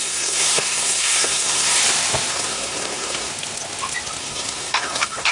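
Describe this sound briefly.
Hot oil sizzling and crackling in a frying pan as spoonfuls of grated-vegetable fritter batter are dropped in and fry.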